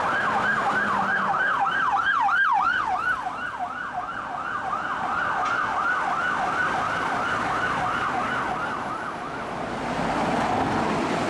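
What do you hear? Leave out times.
UK police sirens: a slow wail rising and falling.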